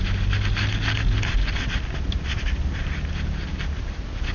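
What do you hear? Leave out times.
Peugeot car driving, heard inside the cabin.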